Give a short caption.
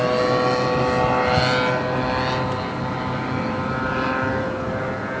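Radio-controlled model airplane engine and propeller whining overhead in a steady drone, its pitch drifting slightly lower.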